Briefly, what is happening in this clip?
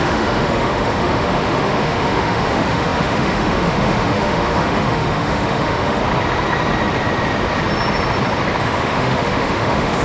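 Scania truck driving.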